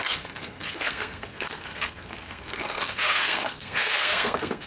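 Cardboard box being opened and a rolled paper canvas slid out of it: small scrapes and clicks of cardboard handling, then two loud swishes of paper sliding against cardboard about two and a half and three and a half seconds in.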